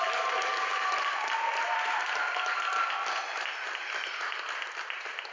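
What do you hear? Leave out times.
Audience applauding.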